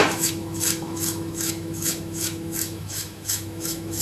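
A thumb dragged again and again across the paint-loaded bristles of a toothbrush, flicking a fine spatter of paint onto the board: quick, faint rasping strokes, about five a second.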